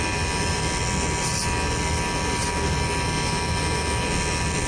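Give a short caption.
Electric hair clippers buzzing steadily as they cut hair at the back of the neck and behind the ear.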